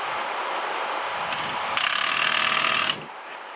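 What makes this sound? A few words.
impact wrench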